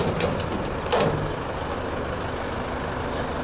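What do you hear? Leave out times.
Flatbed tow truck's engine running steadily, with irregular sharp metallic clanks and clicks as hooks and tie-down straps are fastened to the wrecked car's wheel.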